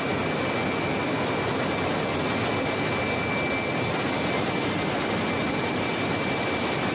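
A circular-saw sawmill line running: multi-saw machines and roller conveyors make a loud, steady roar with a thin, steady high whine through it.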